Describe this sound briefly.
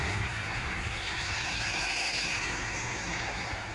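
Go-kart engine running under load as the kart is driven round a track, its pitch rising and falling again and again as it speeds up and slows for the corners.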